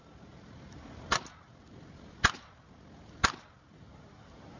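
Three sharp clicks about a second apart as .22 rounds are loaded one by one into the magazine of a Savage Model 187N rifle.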